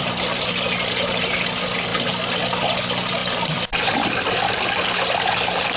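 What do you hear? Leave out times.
Garden water fountain running: a steady trickle and splash of water falling over a faux-rock cascade, with a faint low steady hum underneath.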